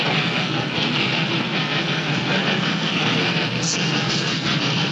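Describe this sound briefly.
Passenger train running along the track and pulling away, its wheels clattering over the rail joints in a steady rumble.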